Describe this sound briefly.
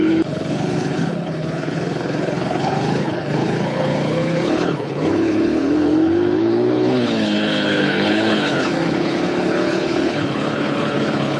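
Single-cylinder 115cc cub motorcycle engine running hard under load off-road.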